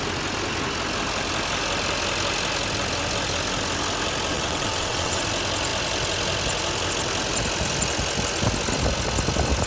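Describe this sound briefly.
A 2011 GMC Sierra 2500HD Denali's V8 engine idling steadily, heard with the hood open.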